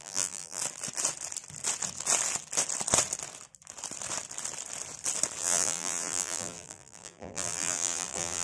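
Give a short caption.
Plastic packaging crinkling and rustling as hands open a poly courier mailer and a clear cellophane bag of party balloons.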